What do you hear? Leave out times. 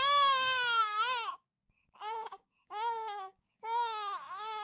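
Newborn baby crying: about ten wavering wails with short gaps between them.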